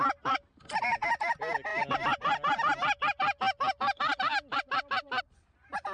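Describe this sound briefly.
Goose honking.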